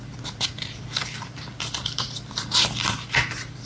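Pages of a CD booklet turned and handled: faint paper rustles and small clicks, with one sharper click a little past three seconds in.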